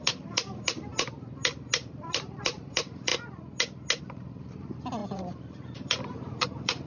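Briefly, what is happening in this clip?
Hammer tapping repeatedly on the steel pinion flange of a truck differential during pinion setting.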